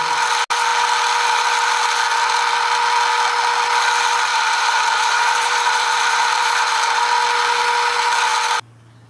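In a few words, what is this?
drill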